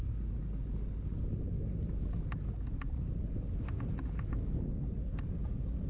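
Wind buffeting the microphone in a steady low rumble, with scattered light clicks from about two seconds in.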